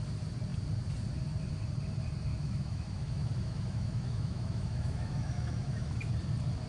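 Steady outdoor background rumble, low and continuous, with a thin steady high-pitched drone above it and no distinct events.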